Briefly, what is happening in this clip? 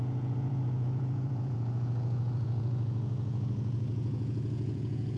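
Airboat engine and its big rear fan running loudly and steadily at low speed, a constant low hum with no change in pitch.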